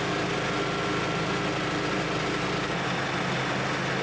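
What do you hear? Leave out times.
Bandsaw sawmill cutting through a log: the Kohler Command Pro engine runs steadily under load while the band blade saws the cant.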